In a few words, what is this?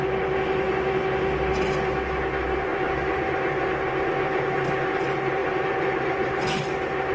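lathe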